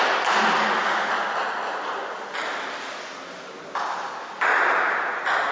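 Celluloid-type table tennis ball being struck by rubber-faced bats and bouncing on the table, a handful of sharp, irregularly spaced hits, each with a long echoing tail.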